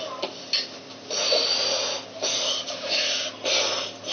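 A person breathing hard: four hissing puffs of breath about a second apart in the second half, after a few faint clicks.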